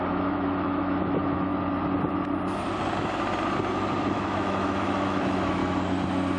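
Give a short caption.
Heavy diesel engine running steadily under load, a low hum with a noisy top.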